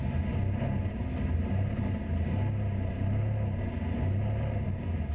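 A vehicle running steadily: a loud, even low drone with faint steady tones above it.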